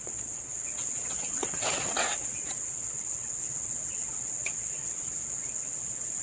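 Steady high-pitched drone of insects, with a brief rustle about one and a half seconds in.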